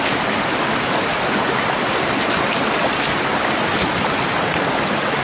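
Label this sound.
stream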